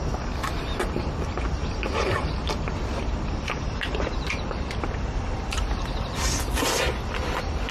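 Close-up eating sounds of a person sucking and chewing sauced fried chicken off the bone: wet mouth clicks and smacks throughout, with a loud sucking noise at the start and another about six and a half seconds in.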